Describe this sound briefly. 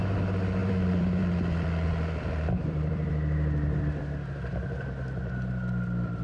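Audi A4's turbocharged engine running through a straight-pipe exhaust, loud and steady, with the pitch rising and falling several times as it is revved and driven.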